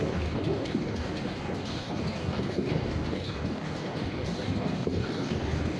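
CY XD8001 automatic cup-mask machine line running: a steady, dense mechanical clatter made up of many small clicks and knocks, with no break or change.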